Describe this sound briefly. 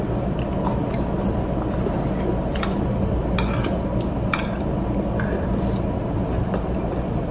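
A person chewing food close up and eating rice with her fingers, with faint mouth clicks and smacks scattered through, over a steady low room hum.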